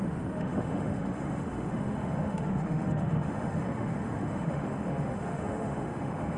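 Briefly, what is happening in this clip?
Articulated low-floor tram moving slowly through the terminus turning loop: a steady rumble of running gear.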